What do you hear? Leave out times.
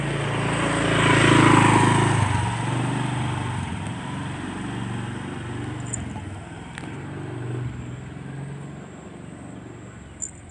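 A motorbike passing along the lane.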